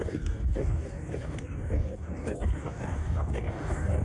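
Wind rumbling on a hand-held phone microphone while walking, with irregular soft knocks and rustles from steps and gear.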